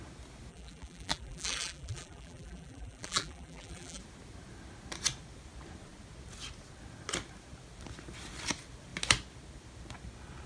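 Baseball trading cards being slid one at a time off the front of a hand-held stack, a short papery scrape every second or two.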